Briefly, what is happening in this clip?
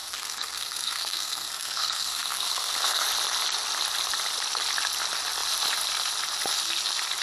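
Small whole fish sizzling as they fry in hot cooking oil in a frying pot, with a few light taps of a metal fork turning them against the pot.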